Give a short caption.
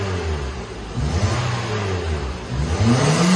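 Perodua Bezza's exhaust through an aftermarket A Performance cat-back system with its remote-controlled valve open, the engine revved again and again, the note rising and falling.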